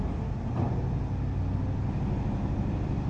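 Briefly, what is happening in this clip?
Heavy diesel engines of a truck-mounted crane and a tractor unit running steadily while the crane lifts a shipping container.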